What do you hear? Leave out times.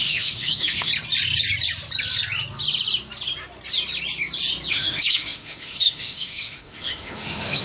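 Captive black-collared starlings calling over and over in a near-continuous stream.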